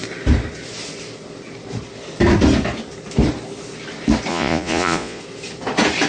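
Kitchen handling noise: about six separate knocks and clunks, such as a cupboard door and dishes being moved, with the loudest about two seconds in.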